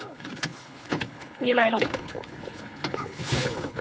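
A car door being opened, heard from inside the cabin, with a short rush of air about three and a half seconds in.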